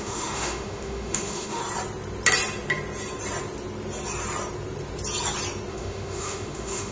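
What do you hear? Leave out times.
Spatula stirring and scraping thick khoa in a metal pan for peda, with irregular clinks and scrapes over a steady low hum.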